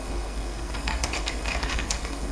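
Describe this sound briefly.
Keystrokes on a computer keyboard typing a short command: a quick run of key clicks.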